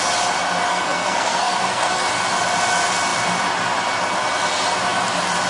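A 1988 Goblin Solo 302A cylinder vacuum cleaner running steadily, its floor tool worked back and forth over grit-strewn carpet: an even rushing hiss of airflow with a few faint steady whining tones from the motor.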